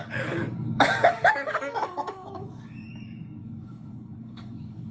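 A man laughing hard in short, cough-like bursts for about two and a half seconds, then only a low steady background hum.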